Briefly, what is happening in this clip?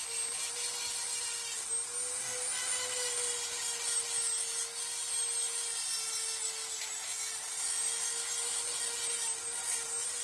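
Handheld electric power tool with a rotary cleaning brush scouring rust and grime off engine parts. It gives a steady motor whine with a hissing scrape, and the pitch dips and rises slightly as the load changes.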